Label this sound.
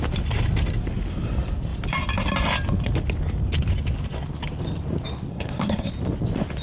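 dutch oven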